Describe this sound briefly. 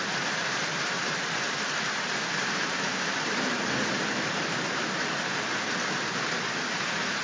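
Steady rain falling in a thunderstorm, an even hiss, with low rumbles of thunder coming and going several times.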